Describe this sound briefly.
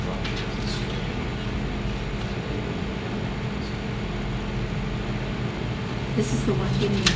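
A steady low hum fills the room throughout, with faint, low voices now and then and a few soft clicks from handling a book.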